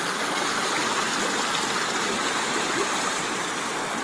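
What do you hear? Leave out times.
Flowing creek water making a steady rush.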